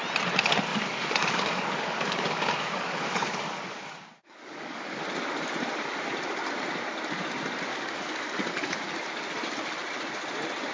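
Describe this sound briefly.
Ride-on miniature railway train running along its track, heard from aboard: a steady rumble of wheels on rail with rattling clicks.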